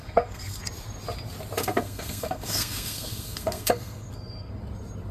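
Camera handling noise: a few light clicks and short squeaks over a low steady hum.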